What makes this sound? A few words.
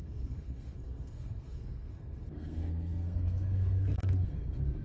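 car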